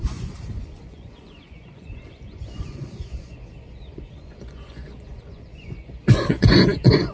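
A man coughing and clearing his throat in a short, loud run of several coughs near the end, after a few quiet seconds with faint high chirps.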